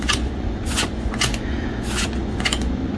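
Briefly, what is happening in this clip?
Pokémon trading cards sliding against each other as they are flipped one at a time from the front of a hand-held stack to the back.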